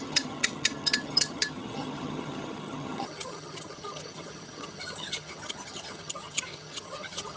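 Tableware clinking: a quick run of sharp, ringing clinks, then after a change of scene scattered lighter clicks over a low steady hum.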